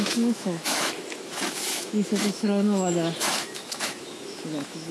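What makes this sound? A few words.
footsteps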